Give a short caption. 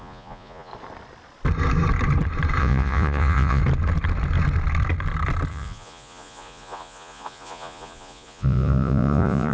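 Fat bike rolling fast over a dirt trail.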